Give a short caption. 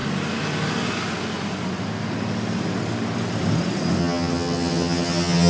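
Tuk-tuk's small engine running under the open passenger cab.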